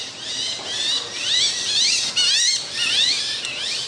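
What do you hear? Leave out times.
Japanese sparrowhawk calling.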